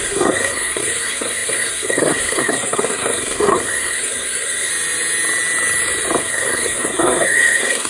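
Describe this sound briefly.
Electric hand mixer running steadily with a high motor whine, its twin beaters churning thick brownie batter, with irregular clattering as the beaters knock and scrape against the bowl.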